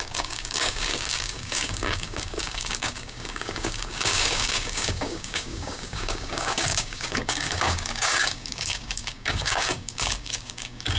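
Plastic shrink wrap being torn and crinkled off a sealed trading-card hobby box: faint, irregular crackling with scattered sharp clicks.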